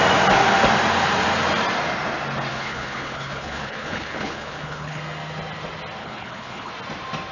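Tenryu Hamanako Railway TH2100 diesel railcar pulling away along the track. Its engine hum and wheel noise fade steadily as it recedes.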